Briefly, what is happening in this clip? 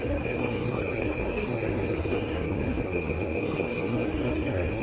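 A steady chorus of night insects, a constant high trilling, over a continuous low rumble.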